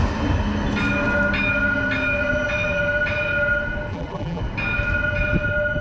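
CAF coastal tram pulling away, with a high ringing tone that starts about a second in, breaks off, and comes back briefly near the end, over a low running hum that fades as the tram goes.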